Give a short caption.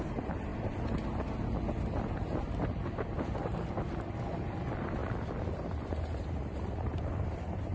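Wind buffeting the microphone, with a steady low rumble underneath.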